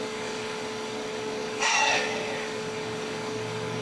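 A single short, sharp breath or gasp from a man about halfway through, over a steady room hum with a faint constant tone.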